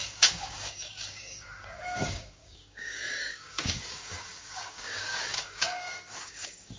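Cat making a series of short chirping calls, with bumps and rustles of movement in between.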